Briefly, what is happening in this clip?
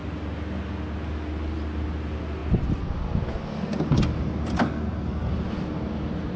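Steady low background hum.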